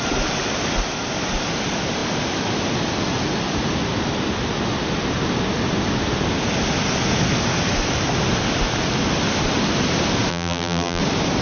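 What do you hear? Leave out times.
Steady rush of breaking surf and foam washing up and back over the sand.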